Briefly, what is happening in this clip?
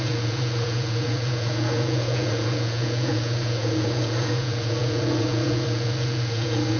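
Servo motors and toothed-belt drives of a small motion-control demonstration rig running at steady speed, giving a steady low hum.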